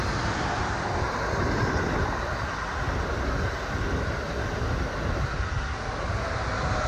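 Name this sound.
train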